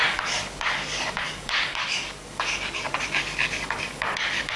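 Chalk writing on a chalkboard: a run of short scratchy strokes of the chalk across the board, with several sharp taps where the chalk strikes it.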